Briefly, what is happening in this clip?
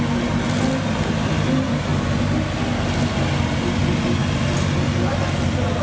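A formation of police motorcycles riding past at low, steady parade speed, their engines running in an even drone.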